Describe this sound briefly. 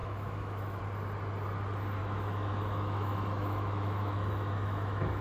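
Steady whir of an induction cooktop's cooling fan with a low electrical hum as it heats a pan of oil.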